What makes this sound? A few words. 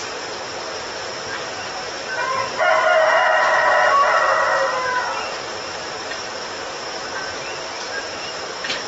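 rooster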